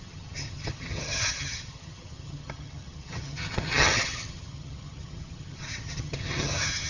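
Cotton embroidery floss pulled through cross-stitch canvas by hand: three soft swishes, about a second in, at about four seconds (the loudest) and again from six to seven seconds.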